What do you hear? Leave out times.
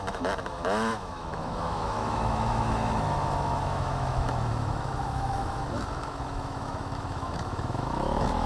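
Enduro dirt bike engine being ridden, heard close up from on the bike, revving up and down on a dirt track.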